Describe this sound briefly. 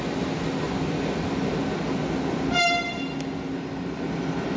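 Captrain Bitrac 601 locomotive pulling away slowly, its machinery making a steady low hum.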